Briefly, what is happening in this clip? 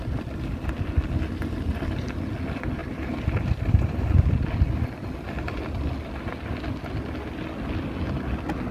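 Outdoor city street ambience.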